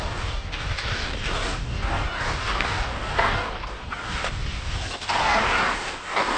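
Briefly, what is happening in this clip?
Wind buffeting the camera's microphone at skiing speed, with skis hissing and scraping over snow in swells that come and go with the turns.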